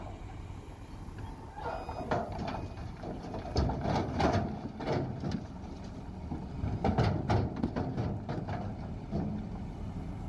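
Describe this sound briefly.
Heavy diesel construction machinery working.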